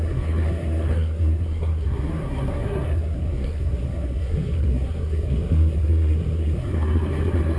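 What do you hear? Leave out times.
Motor yacht's engine running at slow, low idle speed, a steady low drone.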